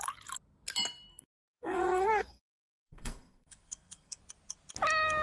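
A cat meowing twice: a short, bending meow about two seconds in and a longer, steadier one near the end. Between them a sharp click, then a fast clock ticking at about five ticks a second.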